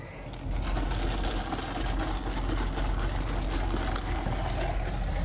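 Steady low rumble and hiss of a moving vehicle, stepping up in level just under a second in.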